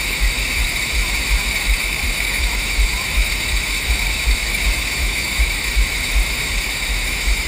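Steady rush of a small waterfall running down a rock slab, with uneven low wind rumble on the microphone.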